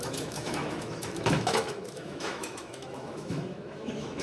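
Foosball table in play: quick clacking and rattling of the rods and plastic men as the players work the handles and strike the ball, with a loud sharp crack about one and a half seconds in and another near the end.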